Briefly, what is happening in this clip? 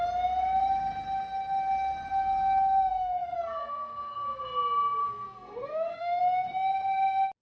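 Japanese ladder fire engine's siren wailing.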